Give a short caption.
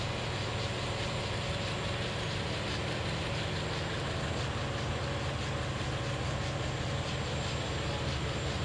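Heavy truck diesel engine running loudly at a steady speed, with no revving up or down.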